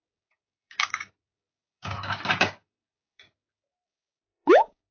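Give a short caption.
Plastic and wooden toy fruit being cut and pulled apart with a wooden toy knife on a wooden cutting board: irregular clicks and knocks.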